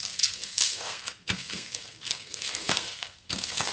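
Transparent plastic protective film on a diamond painting canvas crinkling as the canvas is handled, in irregular crackles.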